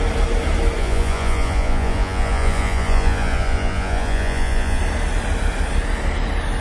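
Steady outdoor city noise: a continuous traffic hum with a heavy low rumble underneath.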